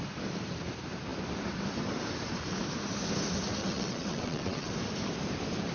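Wind rushing over the microphone of a moving camera, with a vehicle engine running steadily underneath; it gets a little louder about one and a half seconds in.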